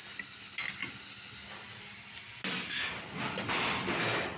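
Steel hand tools worked against a brake hub and wheel studs: a sharp metal clank about two and a half seconds in, then a louder rattle of wrenches about a second later. A steady high-pitched whine runs through the first second and a half.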